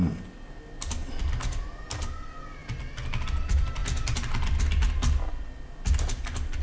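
Typing on a computer keyboard: a run of quick key clicks, with a brief pause about two-thirds of the way through before the clicking resumes.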